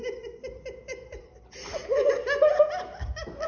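Young girls giggling with laughter in quick repeated pulses, louder and fuller from about a second in.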